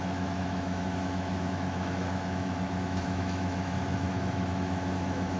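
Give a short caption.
A steady machine hum with several held tones, unchanging throughout.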